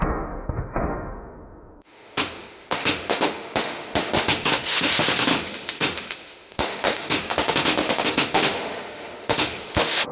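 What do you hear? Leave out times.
A multi-shot aerial firework cake firing: a rapid string of launch bangs and bursting cracks, packed into dense runs, with two softer, duller stretches between them.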